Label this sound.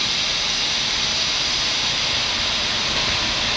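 electric locomotive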